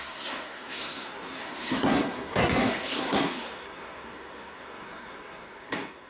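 Aikido kote-gaeshi throw on tatami: swishing of gi cloth and feet moving on the mat, then a cluster of loud thumps and slaps a little over one and a half seconds in as the thrown partner hits the mat in a breakfall, followed by quieter rustling while he is pinned and one short knock near the end.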